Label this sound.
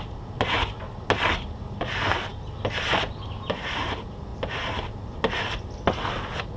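squeegee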